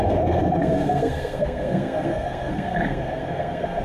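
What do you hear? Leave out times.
Scuba diver breathing through a regulator underwater.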